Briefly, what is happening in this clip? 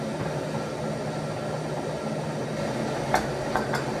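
Vertical milling machine switched on and its spindle running steadily with a steady hum while a center drill spots stay holes in the steel firebox wrapper plate.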